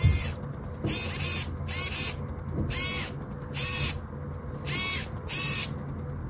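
SG90 micro servo whirring through its plastic gears as it swings back and forth, driving a 3D-printed rack and pinion: about nine short bursts, each under half a second with a whine that rises and falls, separated by short pauses.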